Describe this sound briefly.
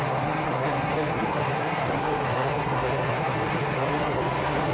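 Steady drone of a crew boat's engines and on-board machinery running, a continuous low hum with several steady tones under it.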